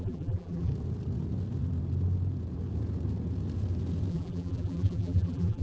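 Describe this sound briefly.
A car driving at highway speed, heard from inside the cabin: a steady low rumble of road and engine noise.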